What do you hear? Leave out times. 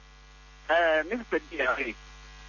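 A person speaking in short phrases, with a steady low mains hum underneath that carries on through the pauses.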